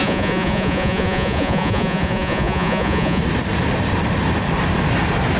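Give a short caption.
Covered hopper cars of a freight grain train rolling steadily past on the rails: a continuous rumble of wheels on track with clicking of wheels over rail joints.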